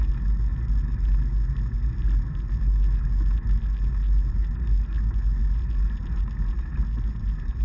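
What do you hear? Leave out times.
Steady, loud low rumble of a fat bike riding over packed snow: the wide tyres rolling and wind hitting the bike-mounted action camera's microphone.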